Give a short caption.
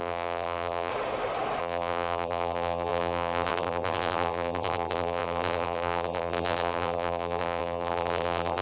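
Kubota 75-horsepower tractor driving on a paved road, heard from inside its cab: a steady engine and drivetrain drone with scattered sharp rattles and clicks from the cab.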